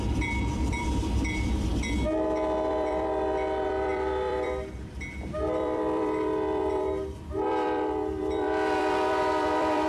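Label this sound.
train horn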